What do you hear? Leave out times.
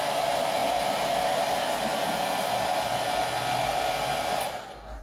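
A hand-held hair dryer runs steadily, blowing on a freshly painted tin can to dry the paint.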